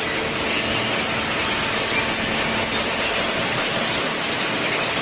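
A baler's steel infeed chain conveyor running, a steady, dense mechanical clatter with a faint steady hum underneath.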